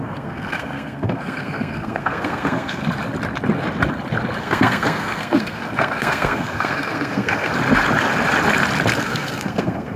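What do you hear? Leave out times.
Water splashing and sloshing, with small clicks and knocks of brittle ice plates breaking and bumping, as a person in a drysuit swims and crawls through thin broken ice.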